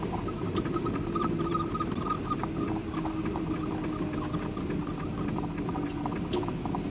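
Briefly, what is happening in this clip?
Steady road and engine drone inside a moving vehicle, its engine note slowly dropping in pitch, with rapid light ticking or rattling over it.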